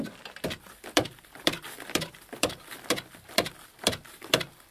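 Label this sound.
digging stick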